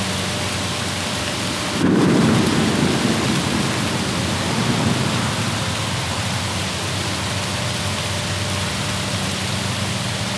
Martin Goodman Trail, Toronto, ON, Canada - WLD 2018: Unwin Ave.
Rustling poplar leaves, birds, cars crossing metal bridge, light aircraft.
18 July 2018